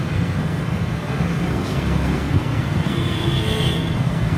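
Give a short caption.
Steady low rumble of road traffic and passing cars.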